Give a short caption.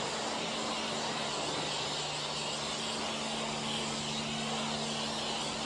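Self-service wash-bay pressure lance spraying foam onto a motorcycle: a steady hiss of spray over the steady hum of the pump.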